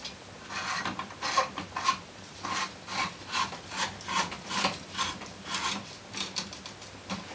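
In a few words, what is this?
light bulb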